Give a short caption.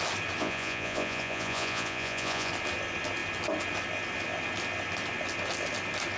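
Steady high-pitched whirr of the small motor inside a crinkly plastic cat toy bag.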